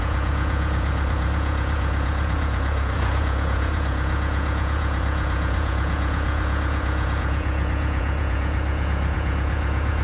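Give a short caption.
SkyTrak 10054 telehandler's diesel engine running at a steady idle.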